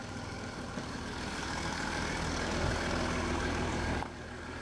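A car engine running at idle, a steady low hum under a broad hiss that drops away suddenly about four seconds in.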